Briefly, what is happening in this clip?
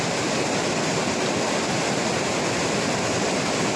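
A fast river rushing over its stony bed: a steady, even rush of flowing water.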